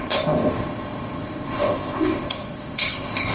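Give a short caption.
Kitchen cookware and utensils knocking and clinking: about six sharp knocks, some ringing briefly.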